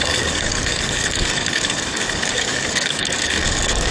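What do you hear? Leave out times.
Underwater ambience: a steady fine crackling hiss.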